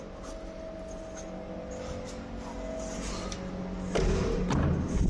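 Suzuki Wagon R's doors being shut and opened: a cluster of heavy thumps and clunks about four seconds in, over a steady low hum.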